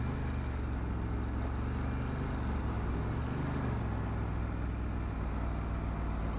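Ducati Monster's V-twin engine running at a steady highway cruise, heard with wind and road noise from riding in traffic.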